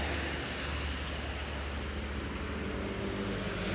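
Road traffic passing close: a truck's low, steady engine rumble, then a motorcycle engine going by near the end.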